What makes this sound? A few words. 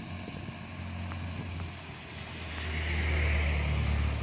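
vehicle engine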